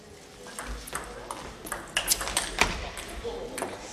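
Table tennis ball struck back and forth with paddles and bouncing on the table during a rally: a quick run of sharp clicks that comes thickest about two to three seconds in and stops just before the end.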